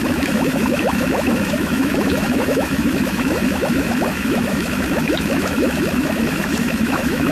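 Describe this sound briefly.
A thin stream of water from a toy pump's outlet pipe pours into a small concrete tank, splashing and gurgling steadily as the tank fills. A steady high hum from the small DC motor driving the pump runs underneath.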